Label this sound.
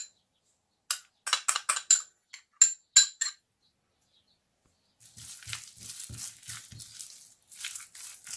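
mixing bowl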